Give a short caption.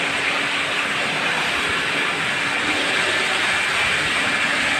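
Steady rush of running, splashing water.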